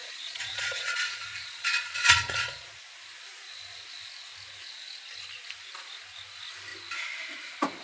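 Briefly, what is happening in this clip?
Large wood-fired ceramic jar scraping and clinking against the kiln shelf as it is set down and shifted, with gritty crunching and sharp clicks in clusters.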